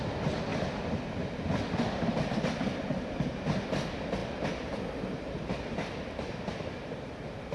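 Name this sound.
train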